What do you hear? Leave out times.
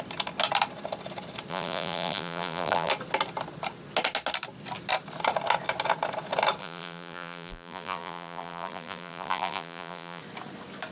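Irregular small metal clicks, taps and rattles as hands unfasten and pull jacks and connectors from a rusty steel amplifier back panel.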